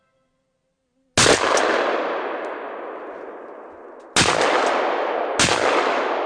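Three shotgun shots, about a second in, about four seconds in and a second after that, each followed by a long echo that dies away slowly.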